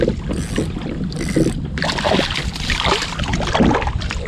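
Water splashing and sloshing beside a kayak, in short bursts, as a hooked sweetlip thrashes at the surface while it is brought to the hull.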